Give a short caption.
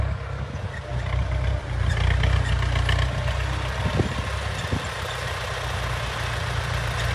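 Diesel farm tractor engine running steadily under load as it pulls a disc harrow through the soil, growing louder as it comes closer.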